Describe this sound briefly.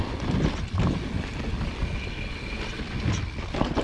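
Mountain bike descending a rocky, rooty dirt singletrack: continuous tyre rumble on the dirt, with frequent clattering knocks from the bike as it rolls over rocks and roots.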